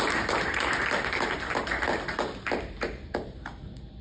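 Audience applauding. The claps thin out and die away about three and a half seconds in.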